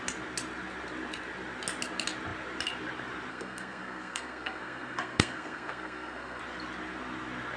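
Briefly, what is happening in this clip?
Metal ladle stirring a plastic bowl of red drink with a block of ice in it, clinking and knocking against the ice and bowl in scattered clicks.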